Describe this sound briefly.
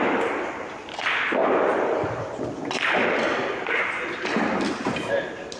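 Billiard balls clacking on nearby tables in a large hall: about a dozen sharp knocks at irregular intervals, each with a short echo. Faint voices underneath.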